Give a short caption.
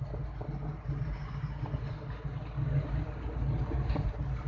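Steady low engine and road rumble heard inside a moving car's cabin.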